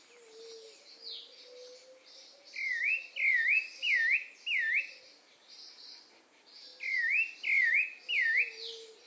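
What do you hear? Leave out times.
Pale-breasted thrush singing.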